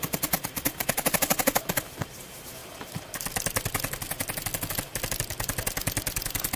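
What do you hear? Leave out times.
A felting needle stabbing rapidly into a small ball of wool.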